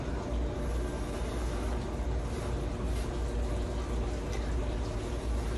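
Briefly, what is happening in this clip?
A person blowing steadily across wet acrylic pouring paint on a canvas, over a constant low rumble.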